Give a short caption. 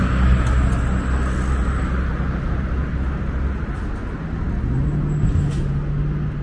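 City road traffic passing: car and heavy-vehicle engines and tyre noise.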